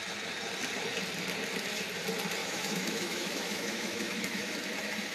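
Model train running past: the motor of an old Kato Alco PA diesel model locomotive whirring steadily, with the wheels rolling and lightly ticking along the track as the passenger cars follow.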